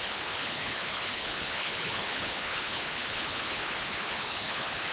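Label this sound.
rocket engine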